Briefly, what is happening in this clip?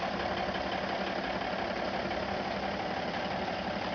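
A 1982 Peterbilt 362 semi truck's six-cylinder diesel engine idling steadily.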